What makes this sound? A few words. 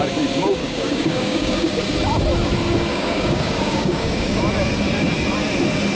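jet engine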